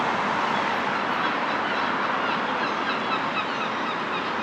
Shaftesbury Square, Belfast, UK - Shaftesbury Square-Exit Strategies Summer 2021
Recording of a major vehicle junction, traffic has significantly increased now that many establishments have reopened. Meaning, that there are many more vehicles back on the road. There are instances where you hear slight chatter from passing pedestrians.